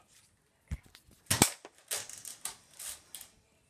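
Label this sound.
toy blaster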